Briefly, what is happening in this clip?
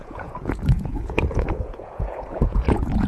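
Seawater sloshing and gurgling around a camera floating at the surface, its microphone dipping in and out of the water, with irregular splashes.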